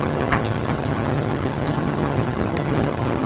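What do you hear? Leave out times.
Steady rain falling on window glass: an even hiss of rain with a few sharper single drop taps standing out.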